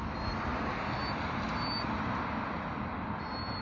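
Steady road-traffic noise with a low rumble. Over it a poodle gives a few faint, short, high-pitched whines.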